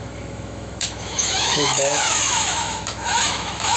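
Small electric drive motor of a toy remote-control racing car whining as it speeds across a hard marble floor. The whine swells and sweeps in pitch from about a second in, peaks around two seconds and fades by three, with a few sharp clicks.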